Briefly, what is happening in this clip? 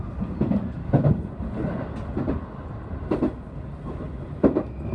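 Electric train heard from inside the car, its wheels clicking over rail joints, the clicks spreading out as the train slows into a station.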